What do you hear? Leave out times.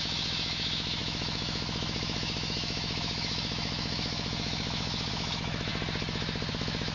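Table-mounted circular saw ripping a sengon (albizia) log lengthwise. The spinning blade makes a loud, steady cutting noise over the constant drone of the machine driving it.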